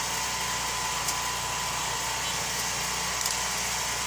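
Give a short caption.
An engine idling steadily, an even drone with a faint high whine that does not change.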